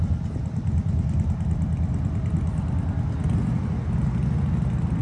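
Steady low rumble of car engines running.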